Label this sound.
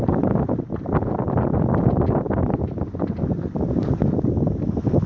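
wind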